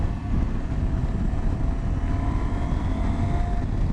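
Heavy wind rush on the microphone over a KTM 790 Adventure's 799cc LC8c parallel-twin engine, whose note rises steadily as the bike pulls through a gear.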